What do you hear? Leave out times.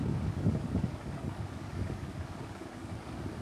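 Low, uneven rumble of moving air buffeting the microphone, rising and falling in strength.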